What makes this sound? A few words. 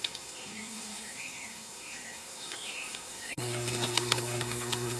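animal call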